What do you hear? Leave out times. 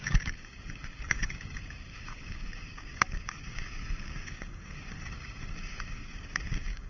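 Scott Genius LT mountain bike rolling over a rocky dirt trail: tyres crunching on loose stones with frequent sharp rattles and knocks from the bike, over a steady wind rumble on the microphone.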